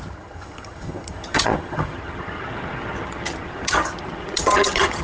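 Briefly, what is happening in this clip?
Scattered, irregular sharp clicks and small metallic clacks from hand tools and electrical wire being handled while heat-shrink butt connectors are crimped onto the wires.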